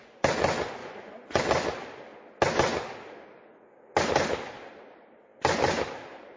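Steyr AUG bullpup rifle fired in a steady string: about six loud reports a second to a second and a half apart, each sharp crack followed closely by a second, quieter report and a long echo dying away.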